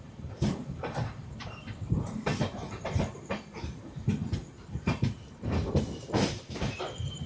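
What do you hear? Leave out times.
Express passenger train running along the track, heard from on board: a steady rumble with irregular clattering and knocks from the wheels over rail joints.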